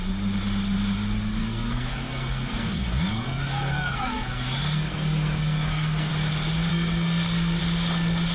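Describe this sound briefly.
Jet ski engine running at a steady cruising speed over a rush of water spray and wind.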